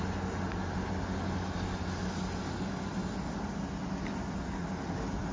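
Diesel engine of a large Volvo crawler excavator running steadily with a low drone while the machine swings and dumps its bucket.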